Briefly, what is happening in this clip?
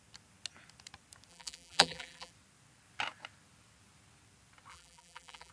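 Plastic LEGO pieces clicking and knocking as they are handled.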